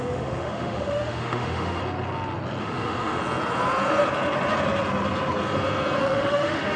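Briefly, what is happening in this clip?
Sur-Ron electric dirt bike's motor whining while riding.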